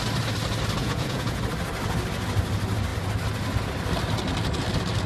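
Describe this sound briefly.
Automatic car wash water jets spraying against the car, heard from inside the cabin as a steady dense hiss over a steady low hum.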